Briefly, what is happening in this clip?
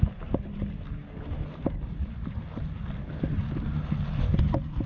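Mountain bike ridden up a rough grassy dirt slope: tyres rumbling over the ground, with frequent sharp knocks and rattles from the bike and wind buffeting the camera microphone.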